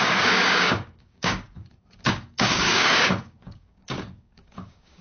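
Makita cordless drill spinning a large hole saw through a plywood sheet: a steady cut for about a second, then stop-start bursts on the trigger, the longest just after the middle.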